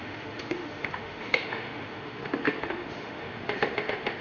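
A few scattered knocks, then from about three and a half seconds in a fast, even ticking as a handheld electric stirrer runs in a bucket of sugar syrup, churning it to mix in the flavour.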